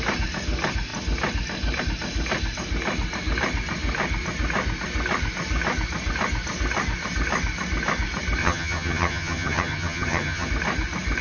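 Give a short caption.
Case steam traction engine running at a steady speed.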